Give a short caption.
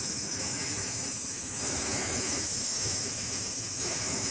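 Miniature live-steam locomotive, a model of the narrow-gauge engine Gowrie, standing with steam hissing steadily from around its cylinders.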